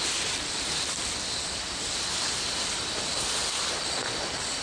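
Night-time woodland ambience: a steady high insect drone, with a couple of soft rustles in leaf litter and one small click about four seconds in.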